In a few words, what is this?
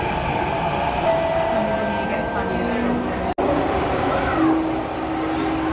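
subway train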